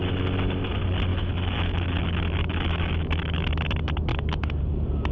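Motorcycle engine running at a steady cruise under the rush of wind over the rider's microphone, with a quick run of sharp clicks around three and a half seconds in.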